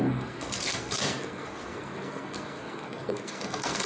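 Cardboard flaps of a large TV box being pulled open, with sharp crackling and rustling in two bursts, about a second in and again near the end.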